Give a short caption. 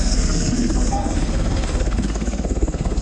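Military helicopter running close by on the ground, its rotor giving a steady, rapid chop over loud rotor-wash and turbine noise.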